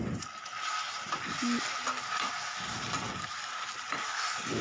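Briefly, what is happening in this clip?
Wooden spatula stirring mango pieces in a steel kadai, scraping and knocking against the pan with scattered sharp clicks, over a steady sizzle of frying in oil.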